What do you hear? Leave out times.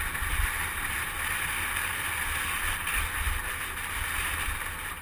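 Wind buffeting the microphone of a camera riding on a mountain bike, a dense low rumble, with a steady hiss from the tyres rolling over the dirt trail.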